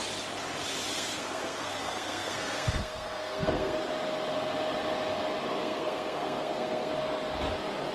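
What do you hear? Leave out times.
Electrolux canister vacuum cleaner running steadily as its floor nozzle is pushed over a hardwood floor.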